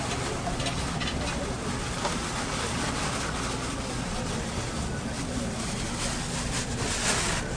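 Steady street-market background din, with the crinkly rustle of a plastic bag as chopped cabbage is tipped into a steel bowl and a short sharp clatter near the end.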